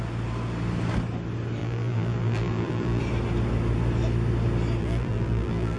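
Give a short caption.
Steady low drone of the electric air blower that keeps an inflatable obstacle course inflated, running continuously, with a couple of brief thumps.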